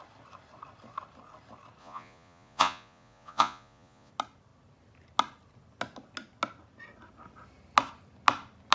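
A utensil stirring thick glue in a glass baking dish: faint soft ticks at first, then from about two and a half seconds in, about ten sharp, irregularly spaced clicks and taps as it knocks against the glass and works through the sticky mixture.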